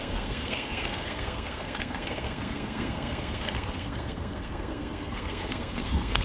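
Mountain bike riding over a rutted dirt trail: steady wind rush on the camera's microphone with the rumble of the tyres, and scattered light clicks and rattles.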